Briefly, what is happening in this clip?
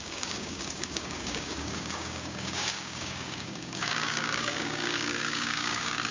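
An engine running steadily under a loud wash of wood crunching and splintering, from tree cutting.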